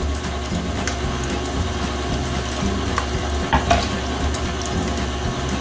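Tilt-head stand mixer running on low, its wire whisk swishing and sloshing through egg whites that are still liquid and just starting to foam. A few light clicks come from sugar being broken up in a ceramic ramekin.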